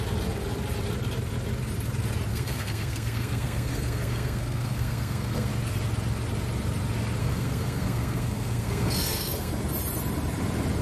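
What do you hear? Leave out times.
Freight train of four-axle fuel tank wagons rolling past close by: a steady low rumble of wheels on rail, with a few brief pitched squeals.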